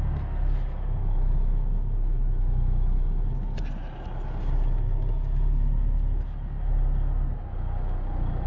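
Peterbilt heavy wrecker's diesel engine running steadily at low speed, heard from inside the cab, with a short sharp click about three and a half seconds in.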